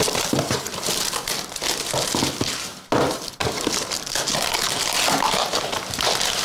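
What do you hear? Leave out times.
Wrappers of 2020-21 Panini Revolution basketball card packs crinkling and tearing as they are handled and ripped open: a dense run of crackles.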